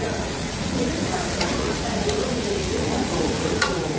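Pork belly and beef slices sizzling on a Korean barbecue grill plate over a tabletop gas burner, a steady frying hiss. A single sharp click comes near the end.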